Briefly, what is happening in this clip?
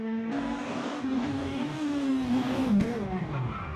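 Rally car engines at full throttle as the cars pass, revving up and dropping sharply again and again as they shift gears, in short stretches that switch abruptly several times.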